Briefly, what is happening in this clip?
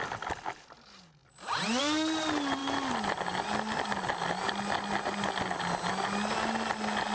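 Wind rushing over a small RC plane's onboard camera microphone.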